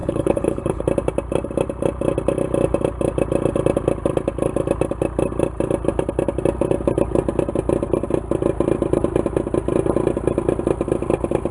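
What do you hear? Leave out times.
1973 Johnson 50 hp two-stroke outboard motor running steadily with its cowling off, cooled by a garden hose while out of the water.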